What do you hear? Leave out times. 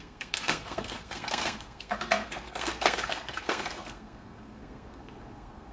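Snack packaging being opened: a plastic bag crinkling and rustling in repeated crackly bursts as it is handled and cut open with scissors.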